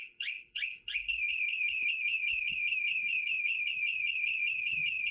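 Scorpio SRX-900 motorcycle alarm's built-in siren sounding, very loud: a pulsing tone about three times a second that switches about a second in to a fast warble of about seven chirps a second, then cuts off near the end.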